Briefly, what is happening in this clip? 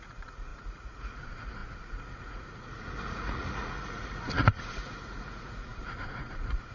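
Steady wind and sea noise with a faint constant hum.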